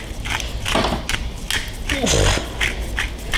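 A few light, sharp clicks and taps from a small metal shaker being shaken, sprinkling seasoning onto tomato slices. There is one short breathy puff of noise about two seconds in.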